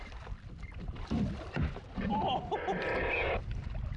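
Wind on the microphone and water slapping against a fishing kayak's hull, with two sharp knocks about one and a half seconds in and a short raspy buzz around three seconds in.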